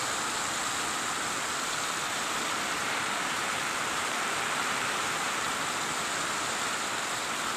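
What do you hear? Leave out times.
Heavy rain falling steadily, splashing into standing water and onto grass and wet ground in an even hiss.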